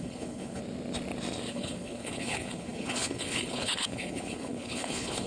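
Handling noise at a small camera: faint rubbing and scraping against it, with a few light clicks and a short cluster of sharper clicks about three and a half seconds in.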